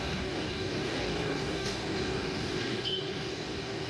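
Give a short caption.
Steady mechanical din of a car repair workshop.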